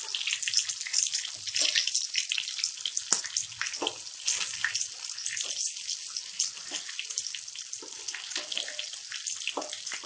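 Rohu fish pieces frying in hot mustard oil in a kadhai: a dense, steady crackling sizzle. Scattered sharper clicks and scrapes come through as a metal spatula turns the pieces over.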